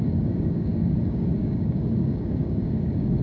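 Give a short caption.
Airbus A330-300's General Electric turbofan engines and airflow heard from inside the cabin in the climb after takeoff: a steady low hum with faint high whining tones, unchanging throughout.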